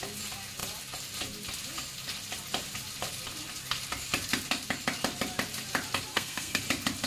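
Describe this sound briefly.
Hands patting and pressing a cooked lentil-paste mixture for dhoka flat in a steel plate.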